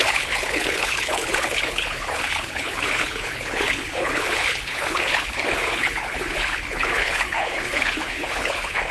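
Someone wading on foot through floodwater, the water swishing and splashing with each stride in a steady rhythm.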